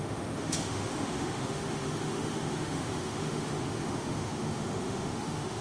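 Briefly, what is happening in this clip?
Daco SI350 label inspection slitter rewinder starting up.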